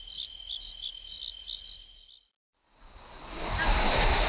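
Insects chirping in a high-pitched pulse, about four chirps a second, fading out about two seconds in. After a second of silence, the rush of river rapids swells in near the end.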